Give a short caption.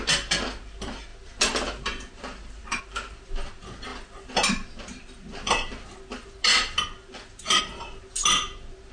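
Knives and forks clinking and scraping on dinner plates as several people eat: scattered short clinks.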